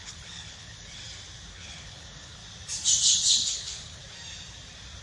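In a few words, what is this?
animal call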